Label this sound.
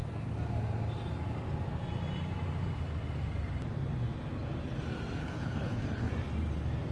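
ambient rumble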